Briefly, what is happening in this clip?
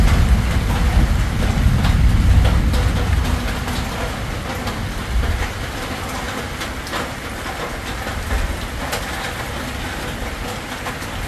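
Rainstorm with strong wind gusts rushing through the trees, a steady hiss of rain and leaves.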